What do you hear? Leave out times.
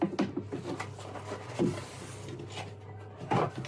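Cardboard box being unpacked by hand: flaps and packing rustle and scrape, with a string of sharp knocks and thuds.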